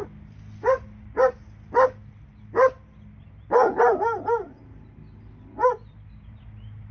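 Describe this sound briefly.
Dog barking repeatedly: single barks and quick runs of several barks.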